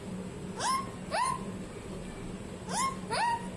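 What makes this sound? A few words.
parakeet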